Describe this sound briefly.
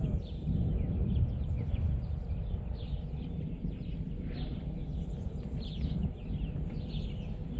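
Wind buffeting the microphone as a steady low rumble, with birds chirping repeatedly over it in short, high calls.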